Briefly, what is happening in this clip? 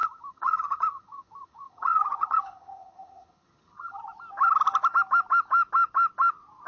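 Zebra dove (perkutut) singing.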